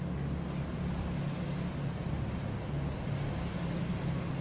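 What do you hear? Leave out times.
A boat's engine running with a steady low hum, over a wash of wind and water noise.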